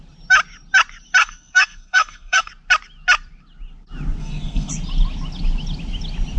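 A turkey call sounding a series of eight sharp, evenly spaced yelps, about two and a half a second, calling to a gobbler. From about four seconds in, footsteps on a gravel road, with small birds singing.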